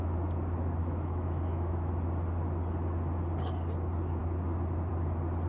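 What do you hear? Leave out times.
Boeing 737 passenger cabin in cruise: the steady, loud drone of engine and airflow noise, heaviest in the low end.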